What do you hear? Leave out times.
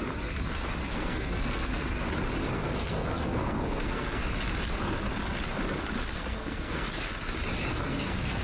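Wind rushing over the microphone with the rattle and clatter of a mountain bike riding fast over rough trail.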